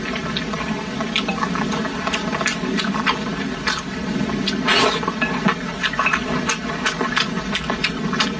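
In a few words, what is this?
slurping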